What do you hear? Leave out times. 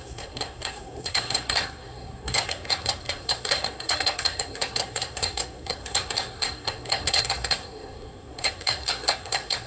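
Pet rat licking at the metal sipper tube of a cage water bottle, each lick working the ball valve in the spout.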